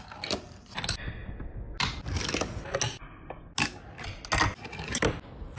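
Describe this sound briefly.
Fingerboard being popped, flipped and landed on a desktop ledge and table: many irregular sharp clacks and taps of the small deck and trucks striking the surface, with the wheels rolling between them.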